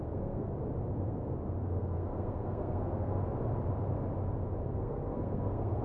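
Steady low rumbling noise, strongest in the deep bass, with a faint thin tone above it.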